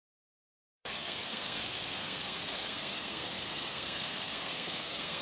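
Large waterfall in full flow: a steady, dense rush of falling water, heavy in hiss, that cuts in suddenly about half a second in after silence.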